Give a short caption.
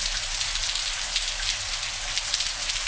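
Steady monsoon rain falling: a continuous hiss with many close, individual drop taps.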